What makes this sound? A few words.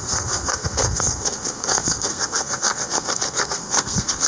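scratching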